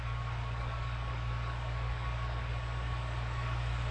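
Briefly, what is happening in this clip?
Narrow-gauge diesel locomotive's engine running steadily with a thin whine as it approaches, growing slightly louder.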